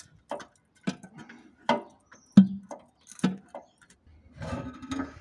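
Irregular metallic clicks and clinks of hand tools being worked on the engine, about two a second, some with a short ring, turning into a denser rattle near the end.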